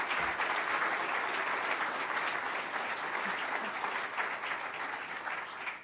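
An audience of many people applauding, a dense clapping that fades out near the end.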